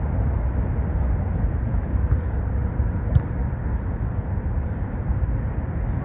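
Steady low rumble of traffic on the elevated roadway overhead, with two sharp slaps about two and three seconds in, the second louder, as players hit the volleyball.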